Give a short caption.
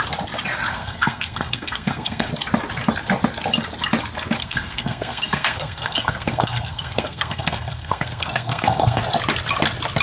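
Boston terriers licking and lapping a sticky yogurt and peanut butter treat out of ceramic bowls: many quick wet tongue clicks with the odd knock of a bowl.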